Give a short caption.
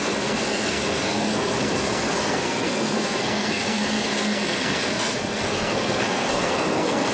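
Freight train cars rolling past at close range: a steady, loud rumble of steel wheels on rail, clacking over the rail joints.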